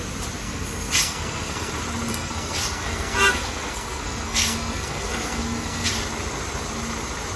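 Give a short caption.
Diesel engine of a Mitsubishi Fuso flatbed tow truck running steadily at low revs.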